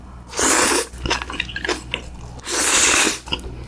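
Close-miked eating: two long slurps of spicy stir-fried instant noodles, about two seconds apart, with small wet chewing clicks between and after them.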